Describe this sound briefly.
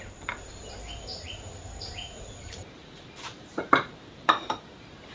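Kitchenware clinking and knocking on a wooden counter as a plate and jars are set down and picked up.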